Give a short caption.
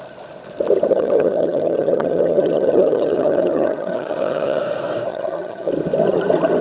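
Scuba diver breathing through a regulator underwater.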